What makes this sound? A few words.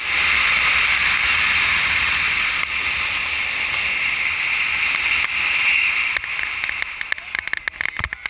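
wind noise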